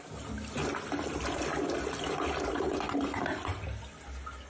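Toilet flushing: water rushing and swirling down the bowl, dying away near the end.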